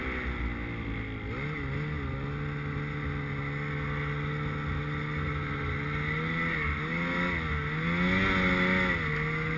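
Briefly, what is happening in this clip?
2018 Ski-Doo Summit X snowmobile's two-stroke engine running under way, its pitch rising and falling with the throttle.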